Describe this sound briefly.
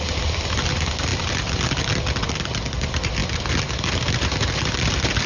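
Shogun USA Fountain ground fountain firework burning.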